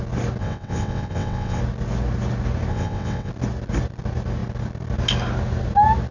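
Scissors snipping through denim, about two cuts a second, until about three and a half seconds in. Near the end, a sharp click and then a brief squeak.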